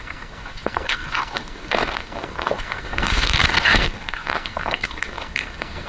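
Crisp pani puri shells crunching and crackling as they are bitten and chewed whole, filled with pani. The loudest, densest crunch comes about three seconds in.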